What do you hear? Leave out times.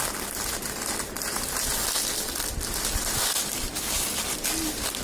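Plastic courier mailer and clear plastic wrapping crinkling and rustling as hands open the package and pull out a folded saree.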